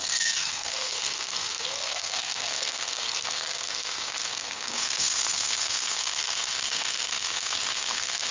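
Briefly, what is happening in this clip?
Food frying in hot oil in a karahi: a steady sizzle with spatula scrapes and clicks, broken up by edits.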